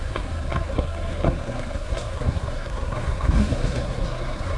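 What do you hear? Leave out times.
Toyota Bandeirante 4x4 pickup's engine running at low speed as it crawls over a rocky track.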